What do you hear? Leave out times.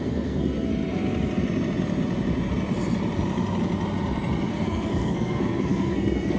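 Radio-controlled scale crawler truck running, its small electric motor and gearbox whining and wavering in pitch as it crawls over logs.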